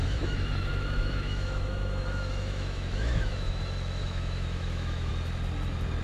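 Motorcycle engine running steadily at low road speed, heard from the rider's seat. Its pitch rises and falls briefly about three seconds in, and the sound cuts off just before the end.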